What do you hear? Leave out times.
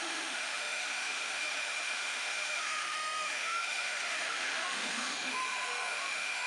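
Multi-spindle CNC wood-carving lathe cutting wooden furniture legs: the router spindles whine at a steady pitch over the hiss of the cutters chipping the wood.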